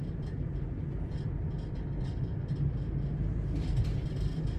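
Steady low rumble of a vehicle driving along a road: engine and tyre noise.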